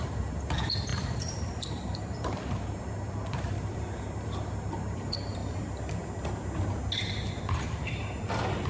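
Basketball bouncing irregularly on a hardwood gym floor, echoing in the large hall, with a few short sneaker squeaks, over a steady low hum.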